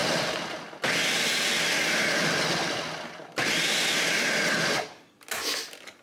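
Countertop blender pulsing a chunky mix of fried chilies, peanuts and sesame seeds in oil: three short pulses, each spinning up and winding down, to break the peanut pieces a little finer. A few light knocks follow after the motor stops.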